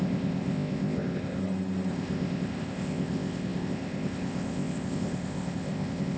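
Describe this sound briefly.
Propeller aircraft's engines and propellers droning inside the cabin on the landing approach, a steady pitched hum.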